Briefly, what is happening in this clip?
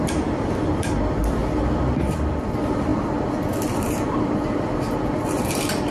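A small blade scratching and cutting at the seal around the neck of a Buffalo Trace bourbon bottle, in light scrapes and clicks.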